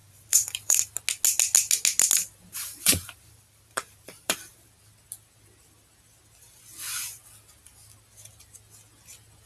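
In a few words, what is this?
slime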